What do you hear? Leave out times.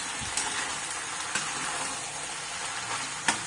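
Macaroni sizzling in a hot kadai on a gas stove while a steel spatula stirs and tosses it, a steady frying hiss.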